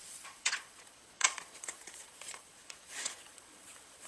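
Plastic clicks and knocks of a Fisher-Price Take-n-Play Sodor Steamworks Repair Shed playset being unfolded, its hinged plastic track sections clacking open into place: about five sharp clicks, the loudest about one and a half seconds in.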